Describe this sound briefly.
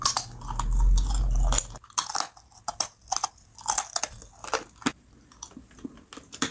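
Hard ribbon candy being bitten and crunched between the teeth: a rapid, irregular run of sharp cracks and crunches.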